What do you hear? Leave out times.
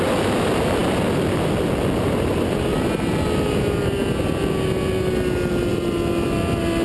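Motorcycle engine running hard at speed under heavy wind noise, its pitch rising and falling slowly with a few sudden steps in between.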